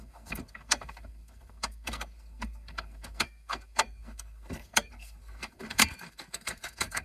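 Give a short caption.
Hand-tool and wiring handling noise.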